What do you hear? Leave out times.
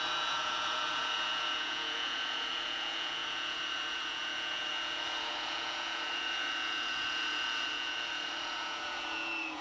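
Radio-controlled model AH-64 Apache helicopter hovering, its motor and rotors giving a steady high whine.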